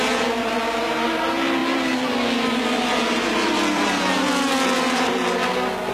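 Turbocharged V6 engines of 1986 Formula One cars running at high revs, heard together as the cars run nose to tail. The engine note sags gradually in pitch across the stretch.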